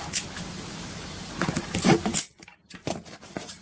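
Scissors snipping a short white plastic tube: a few small crisp clicks, the sharpest about two seconds in, then light handling clicks.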